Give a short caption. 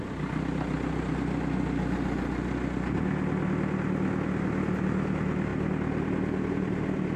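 Backhoe loader's diesel engine running steadily as the machine drives and works its grapple arm on logs.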